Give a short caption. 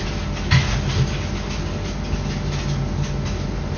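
A scattered series of sharp household knocks and clicks over a steady low hum.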